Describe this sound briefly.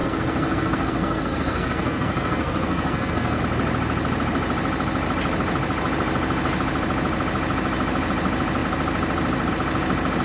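Cummins ISC inline-six diesel of a 1999 NovaBus RTS transit bus running, heard from on board the bus.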